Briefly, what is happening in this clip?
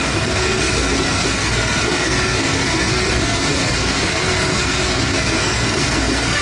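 Steady rushing roar of a lampworking glass torch flame, held even throughout.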